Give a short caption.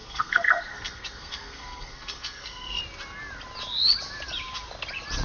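A chorus of wild birds calling.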